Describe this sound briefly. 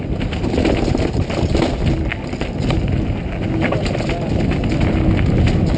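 Downhill mountain bike rolling fast over a dirt forest trail: tyre and wind rumble with frequent sharp knocks and rattles from the bike over roots and bumps.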